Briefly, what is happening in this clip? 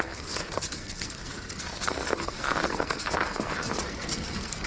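Mountain bike on plus-size tyres rolling along a snow-covered dirt trail: tyres crunching and crackling over snow and frozen ground, with a steady low rumble and frequent small clicks and rattles.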